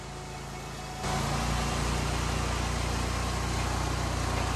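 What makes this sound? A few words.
small engine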